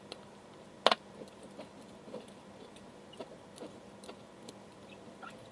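Scattered light clicks and taps of a metal utensil against a glass mason jar as it is worked down among packed peppers in brine to free trapped air bubbles, with one sharper click just over half a second in.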